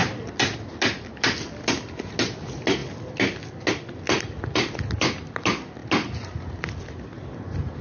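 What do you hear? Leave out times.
Footsteps.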